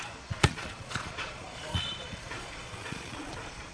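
Volleyball hit by hand during a rally: one sharp slap a little over half a second in, then a few fainter hits, with players' and spectators' voices around it.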